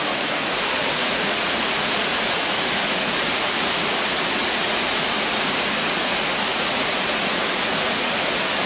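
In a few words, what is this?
waterfall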